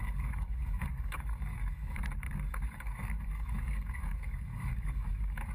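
Polaris RZR side-by-side running at low speed over a rocky trail: a steady low engine and drivetrain rumble with a few sharp knocks and rattles from the chassis, and wind buffeting the microphone.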